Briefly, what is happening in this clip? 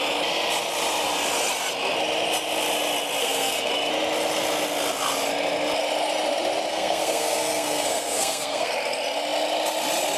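A TNT TC-0840L 8-inch compound miter saw runs and cuts through a wooden board several times in a row. Its motor hum sags and comes back as the blade bites into the wood.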